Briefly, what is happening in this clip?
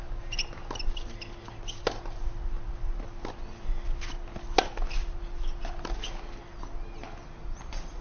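Tennis ball being struck by rackets in a rally.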